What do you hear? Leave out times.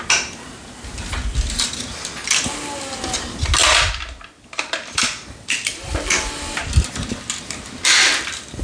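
Tennis string being pulled by hand through the cross strings of a racket, several long zipping rushes of string sliding against string, with clicks and knocks from handling the racket and string on a stringing machine.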